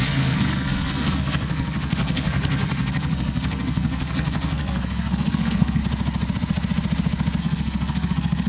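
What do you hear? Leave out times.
Linhai Aeolus 300 scooter's single-cylinder four-stroke engine running through a newly fitted large aftermarket exhaust.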